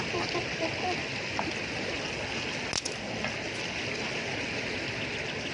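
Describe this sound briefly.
Steady rush of flowing river water.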